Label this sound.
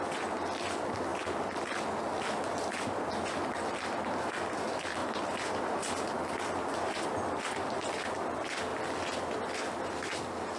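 footsteps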